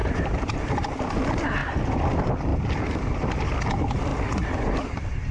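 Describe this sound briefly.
Santa Cruz Megatower mountain bike coasting down a dirt trail with its chain thrown: a steady rush of tyre noise over dirt and stones with a heavy low rumble, dense with small rattles and knocks from the bike, and wind on the microphone.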